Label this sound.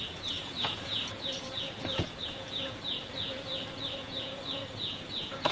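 insect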